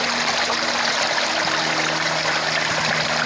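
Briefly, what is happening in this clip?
Water trickling and running steadily in a garden pond, with a faint steady low hum underneath.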